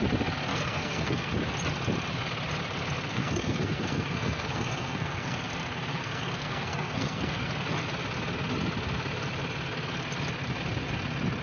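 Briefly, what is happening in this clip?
John Deere 5105 tractor's three-cylinder diesel engine running steadily while pulling a seed drill through the soil, heard close at the rear hitch.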